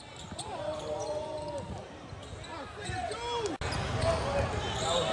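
Basketball bouncing on a hardwood gym floor amid scattered shouts from players and spectators, echoing in a large hall. A little past the middle an abrupt cut brings a louder, busier wash of crowd and court noise.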